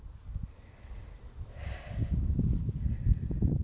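Low, uneven rumbling on a phone's microphone as it is carried and swung about while walking, growing louder in the second half, with one short breath about two seconds in.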